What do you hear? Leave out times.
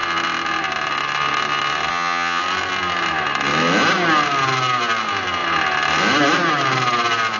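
Tomos D-9 racing motorcycle's small air-cooled two-stroke engine running on the stand and being revved in repeated blips.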